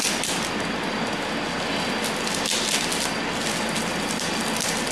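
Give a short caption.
Small scissors snipping and plastic wrapping crinkling as a package is cut open and peeled: scattered short clicks and crackles.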